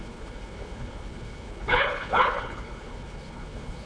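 Two short, high-pitched yelps from an animal, about half a second apart, halfway through, over quiet room tone.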